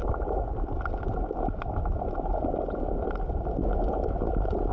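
Underwater sound picked up by a submerged camera: a steady, muffled rush of seawater with many scattered faint clicks.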